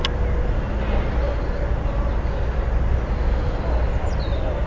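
Steady low outdoor background rumble, with a brief click just after the start and faint bird chirps about four seconds in.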